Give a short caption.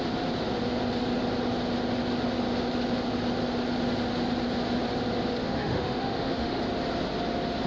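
Concrete mixer truck and concrete pump engines running steadily under load as the truck discharges concrete into the pump's hopper: a constant mechanical drone with a steady hum that drops out briefly a few times.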